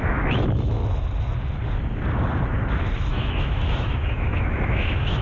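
Strong wind buffeting the microphone: a loud, steady low rumble with surges of rushing noise that rise and fall every second or two.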